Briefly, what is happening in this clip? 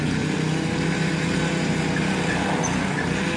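Small petrol engine of a walk-behind yard machine working a dirt patch in the lawn, running steadily with its pitch repeatedly dipping and recovering as it takes load.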